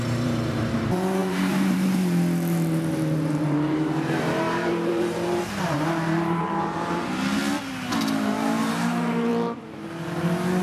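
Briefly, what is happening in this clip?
Modified Japanese performance cars accelerating hard past one after another, their engines revving loudly. The engine pitch climbs and drops several times as the cars go by and change gear.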